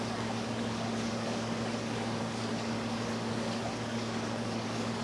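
Steady hum with rushing water from a Blichmann Riptide pump running with its speed control spun all the way out, which makes the pump leak. A chiller's steady hum runs underneath.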